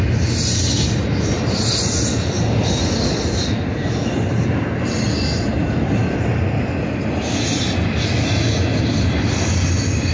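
Double-stack container cars of a freight train rolling past on steel rails: a steady low rumble of wheels on track, with a high hiss that comes and goes as the cars go by.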